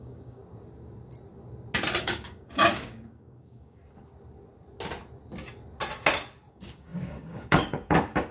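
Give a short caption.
Knocks and clinks of kitchenware being handled at a sink.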